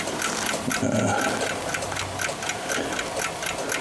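A mechanical clock ticking: a quick, even, faint tick.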